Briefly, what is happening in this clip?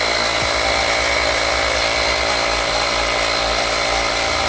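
Woscher 802D 12 V portable tyre inflator running steadily, its electric compressor pumping air into a car tyre: a steady high whine over a dense mechanical hum.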